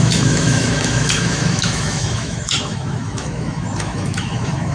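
Eating sounds: a metal spoon working food on a banana-leaf plate, with a handful of short sharp clicks, the loudest about two and a half seconds in, over a steady low hum.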